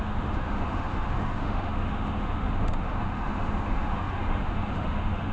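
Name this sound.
vehicle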